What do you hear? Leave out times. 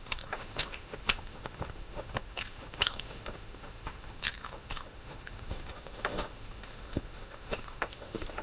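Close-up eating sounds of a whole chicken curry with rice eaten by hand: chewing and biting, and chicken meat being torn apart, heard as a steady run of sharp, irregular clicks.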